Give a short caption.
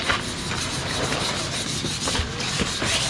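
Knife cutting salmon on a wooden cutting board: repeated rasping strokes of the blade through the fish.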